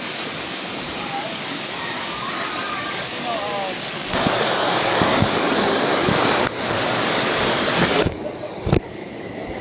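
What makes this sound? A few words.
waterfall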